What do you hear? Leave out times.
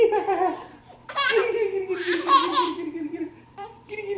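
Baby laughing while being tickled, in three long bouts, each a run of quick pulsed laughs.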